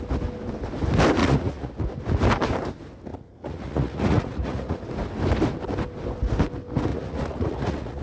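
Loud wind buffeting the microphone in irregular gusts, with a brief lull about three and a half seconds in.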